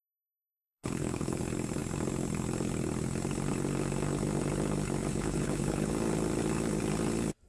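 Homemade copper-pipe pulsejet running on propane, kept going by compressed air from a blow gun: a loud, steady buzz with a rapid flutter. It starts about a second in and stops abruptly near the end.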